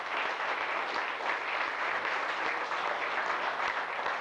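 Audience of adults and children applauding, many hands clapping steadily.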